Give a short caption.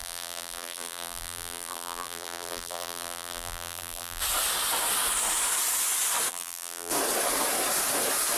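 High-pressure washer jet hissing and spattering as it is sprayed over a pickup truck's body panels and wheel arch, the hiss brightening and fading as the spray moves across surfaces.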